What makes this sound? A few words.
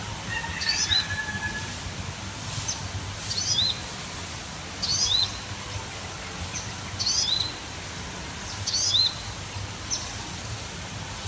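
bird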